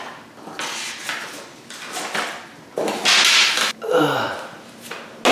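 A cardboard camera box being opened by hand: the flaps and inner packaging rustle and scrape in several short bursts. About five seconds in there is a sudden, louder thump.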